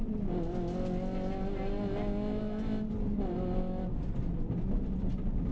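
Rally car engine accelerating hard, heard from inside the cabin. Its pitch climbs, dips briefly just under half a second in, climbs again, breaks off near three and a half seconds in and then picks up again more roughly.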